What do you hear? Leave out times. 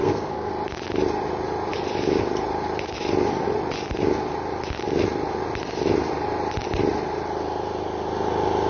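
Stick (shielded metal arc) welding on a steel pipe joint: the electrode's arc crackles and sputters in a steady run of pulses over a constant mechanical hum.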